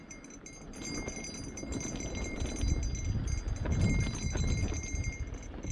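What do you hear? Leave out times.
A horse walking on a dirt trail, its hooves clopping steadily under a low, uneven rumble of noise on the microphone. A faint, steady high whine sits beneath throughout.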